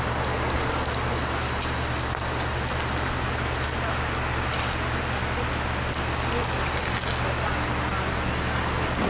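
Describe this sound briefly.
Titanium powder in a steel tray sizzling and crackling as it steams after being doused with FEM-12 SC extinguishing agent: a steady hiss with a few small pops.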